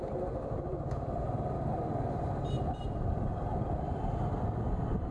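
Bajaj Pulsar 135 LS motorcycle's single-cylinder engine running under way, with steady road and wind noise on the bike-mounted microphone. Two short high horn toots sound about two and a half seconds in.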